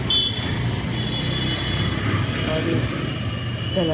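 Street traffic: a steady rumble of vehicle engines on a busy town road. A brief knock comes about half a second in, followed by a thin, steady high-pitched whine.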